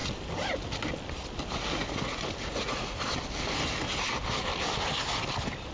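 A nylon backpack being unzipped and rummaged through: irregular rustling of fabric with scattered clicks and scrapes.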